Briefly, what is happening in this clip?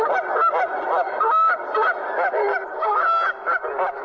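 A large flock of Canada geese honking continuously, many calls overlapping into one dense chorus.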